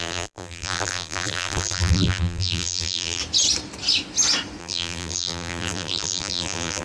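Small birds chirping in many quick, short, high calls, with a brief low rumble about one and a half seconds in.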